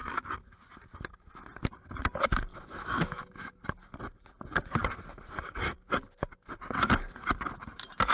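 Close, loud scraping and rustling with many sharp knocks and clicks, made by pulling the car's floor carpet and insulation back by hand.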